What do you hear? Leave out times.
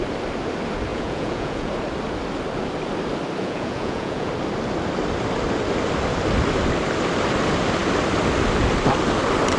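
River water rushing steadily.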